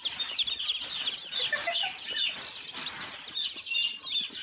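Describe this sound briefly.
A crowd of baby chicks peeping all at once: a dense, continuous chorus of short, high cheeps.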